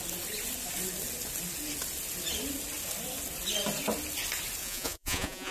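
Whole fish sizzling over a charcoal grill in wire baskets, a steady hiss with faint chirping and murmuring behind it and a few clicks. About five seconds in, a sudden loud noise cuts in and fades over about a second.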